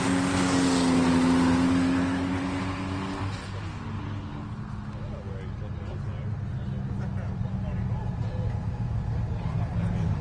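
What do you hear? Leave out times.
Performance cars' engines accelerating hard in side-by-side roll races.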